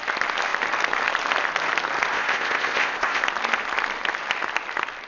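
Audience applauding: a dense mass of clapping that starts suddenly and thins out near the end.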